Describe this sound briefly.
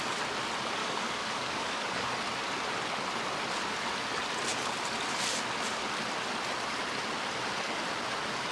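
Small mountain headwater stream running over little cascades into a rocky pool: a steady, even rush of water.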